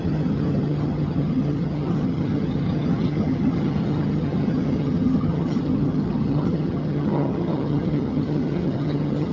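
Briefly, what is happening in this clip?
Container wagons of a long intermodal freight train rolling past on the mainline: a steady rumble of steel wheels on rail.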